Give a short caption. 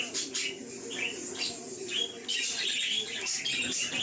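Budgerigars chirping and warbling in quick, chattering bursts.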